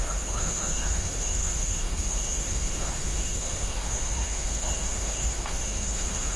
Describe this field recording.
ambiance enregistrée sur le tournage de bal poussiere dhenri duparc